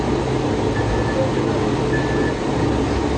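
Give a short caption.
Diesel bus engine idling, heard inside the cabin.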